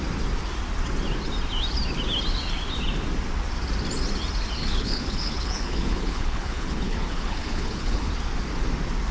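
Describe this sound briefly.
Relaxation white-noise mix: a steady rushing noise bed, heaviest in the low end, blended with water gurgling and garden birds chirping.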